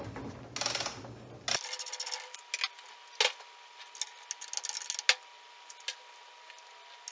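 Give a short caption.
Hand tools working on a McCulloch Pro Mac 605 chainsaw as its clutch-side cover is unfastened and taken off: scattered clicks, knocks and rattles of metal tools on nuts and plastic housing, and of the saw being handled.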